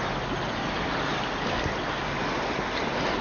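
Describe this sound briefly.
Steady rush of the Rhône's flowing water, with wind on the microphone.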